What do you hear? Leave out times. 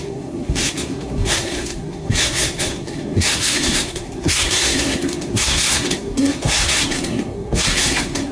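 Someone bouncing on a trampoline.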